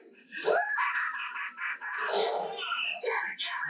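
A raised, drawn-out human voice with no clear words, sliding up in pitch just under a second in and carrying on to the end.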